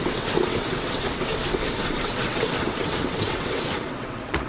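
Maraschino cherries and confectioners' sugar being shaken around a stainless steel mixing bowl to coat the cherries, a steady swishing hiss with soft tumbling underneath. It stops about four seconds in, followed by a single light knock.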